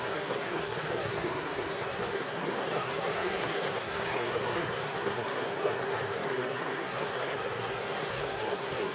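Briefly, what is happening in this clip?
Ocean surf breaking and washing up a sandy beach: a steady rushing that swells and eases with each wave.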